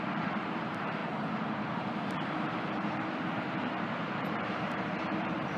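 A transit bus drives slowly toward the listener, its engine a steady low hum over a constant rush of outdoor traffic noise.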